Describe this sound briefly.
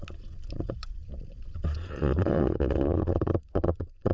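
Underwater sound from a submerged camera: a steady low rumble of water against the housing, swelling louder in stretches, with many scattered sharp clicks.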